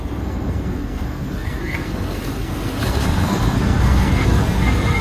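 River boat's engine rumbling with water churning and splashing against the hull as it comes alongside a pier, growing louder about two and a half seconds in. A few short, high whistle-like chirps sound over it.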